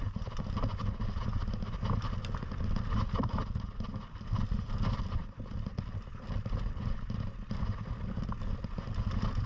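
Wind rumble on the microphone with scattered clatter and rattling while riding downhill over rough, rocky ground.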